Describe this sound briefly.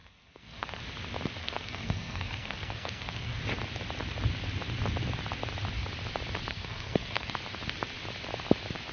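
Steady rain falling.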